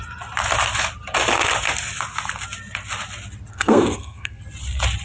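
Thin plastic grocery packets crinkling as they are handled and moved, with a single sharp knock about three and a half seconds in.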